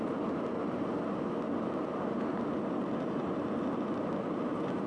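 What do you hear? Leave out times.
Steady cabin noise inside an Airbus A320 on final approach, the even rumble of its engines and the airflow.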